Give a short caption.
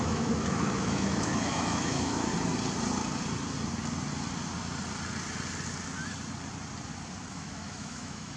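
A passing road vehicle.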